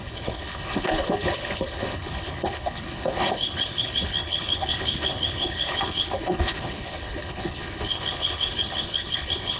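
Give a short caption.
Repeated chirping.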